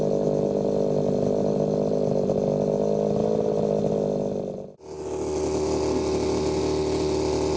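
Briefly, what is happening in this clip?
Small 3 hp outboard motor running steadily under way.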